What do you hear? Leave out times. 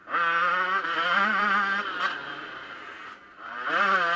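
Yamaha YZ125 two-stroke motocross engine under hard riding, heard close from the rider's helmet: off the throttle briefly.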